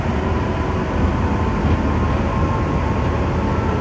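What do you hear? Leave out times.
CAF Urbos 1 tram running along its track, heard from inside the cabin: a steady rumble of wheels and running gear with a faint whine coming and going.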